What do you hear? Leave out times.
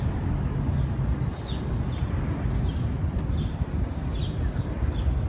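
Small birds chirping.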